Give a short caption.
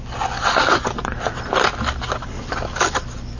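Plastic packaging being worked open by hand to free a diecast toy car: crinkling and crackling with sharp clicks.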